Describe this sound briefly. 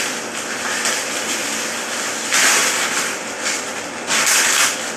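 Clear plastic bag crinkling and rustling as it is handled and pulled open by hand, in irregular surges.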